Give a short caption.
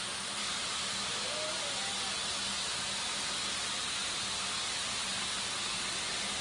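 Steam locomotive standing with steam hissing steadily from low down on the engine.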